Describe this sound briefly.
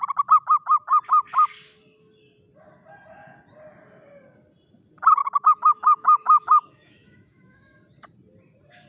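Zebra dove (perkutut) cooing in phrases of rapid staccato notes, seven phrases in all.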